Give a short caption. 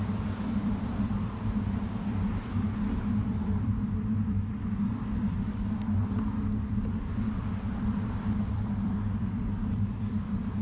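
Steady low rumble of wind and road vibration on a bicycle-mounted camera riding in the rain.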